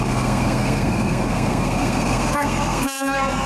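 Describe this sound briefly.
Diesel passenger train running past with a steady rumble.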